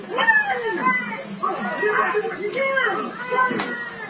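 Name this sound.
shouting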